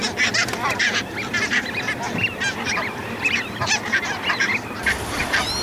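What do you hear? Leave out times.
A flock of greylag geese calling.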